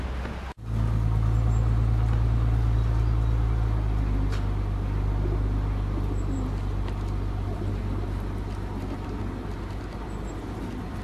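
Steady low rumble of a motor vehicle's engine running nearby. It cuts in after a brief dropout about half a second in, with a few faint clicks over it.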